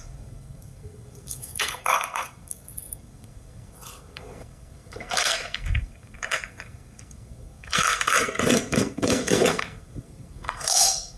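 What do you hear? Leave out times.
Hands handling small plastic pots and pouring beads and sprinkles onto slime in a glass dish. Scattered clicks and rattles are heard.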